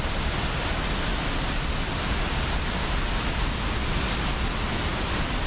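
Salto de Candelas waterfall heard close to its base: a loud, steady rush of falling water.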